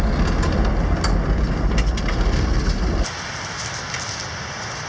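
Toyota Land Cruiser 80 Series driving along a rough gravel track, heard inside the cab: a heavy, loud rumble of road and engine noise with scattered crackles from the gravel. About three seconds in it cuts off abruptly to a much quieter outdoor hiss with a few faint clicks.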